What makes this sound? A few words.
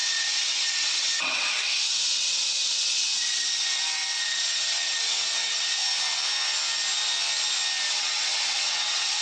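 circular sawmill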